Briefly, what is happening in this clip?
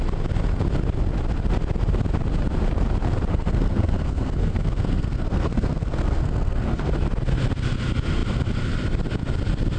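Snowmobile under way, its engine running beneath loud, steady wind buffeting on the microphone.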